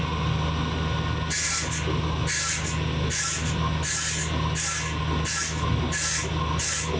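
Bench circular saw's electric motor running steadily with the blade spinning free, while a piece of deer antler is rubbed by hand in short scratchy strokes, about one a second from about one and a half seconds in.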